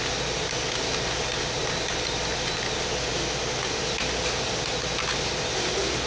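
Scattered single clicks of a computer keyboard and mouse as cells are selected and a formula is typed in, over a steady background hum.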